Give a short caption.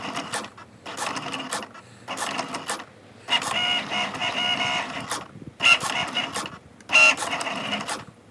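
Cricut cutting machine cutting iron-on vinyl on its mat: the carriage and roller motors run with a whining hum of several steady tones.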